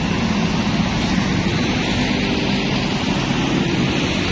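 Diesel engine of a bare Hino RK bus chassis running steadily as the chassis rolls slowly along, under a steady hiss from the wet road and rain.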